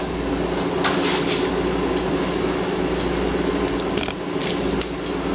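A spoon stirring elbow macaroni, ground beef and tomato sauce, making soft wet squelches, over a steady hum.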